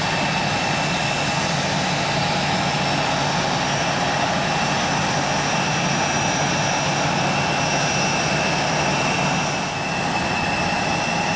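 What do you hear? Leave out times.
Jet engines idling with a steady high-pitched whine.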